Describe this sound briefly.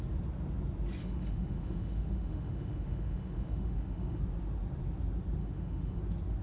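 Steady low rumble of road noise inside a moving car's cabin on a rain-wet road, engine and tyres together.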